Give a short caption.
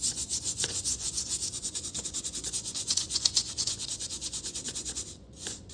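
Toothbrush bristles scrubbing a laptop motherboard in rapid back-and-forth strokes.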